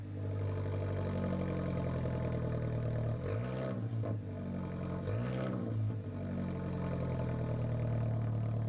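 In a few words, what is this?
car engine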